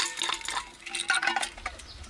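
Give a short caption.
Metal clinks and rattles as a metal military canteen is handled.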